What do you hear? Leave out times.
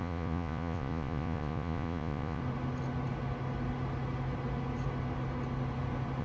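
Steady hum of a running desktop PC, its cooling fans and power supply, with a low drone and several steady higher tones over a light hiss.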